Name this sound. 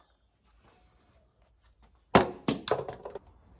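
cricket bat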